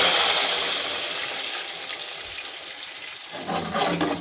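Water poured into hot oil with tempered cumin seeds in a steel pot: a sudden loud hiss and spatter that slowly dies down into a softer sizzle.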